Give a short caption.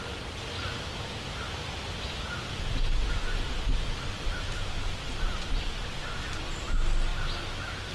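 Outdoor woodland ambience.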